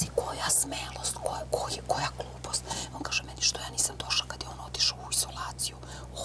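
Two women whispering to each other in hushed, unvoiced speech, full of short hissing s-sounds.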